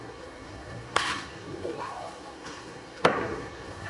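Two sharp smacks of a baseball about two seconds apart in live batting practice, the second one louder, with a short shouted call between them.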